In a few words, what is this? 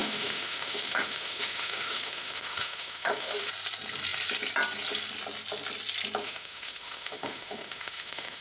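frying food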